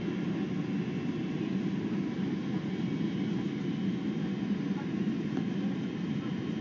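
Steady cabin noise inside a Boeing 767 airliner on approach to landing: engine and airflow noise heard from a passenger seat, an even low rumble with a faint steady whine above it.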